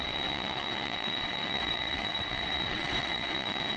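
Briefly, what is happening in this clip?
Boeing 747's four jet engines running at taxi power as the jumbo rolls toward the listener.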